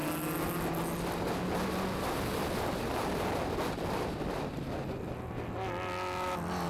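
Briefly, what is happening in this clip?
Peugeot 106 1.6 16v's four-cylinder engine heard onboard, accelerating hard through the gears: the pitch climbs, drops at each upshift and climbs again.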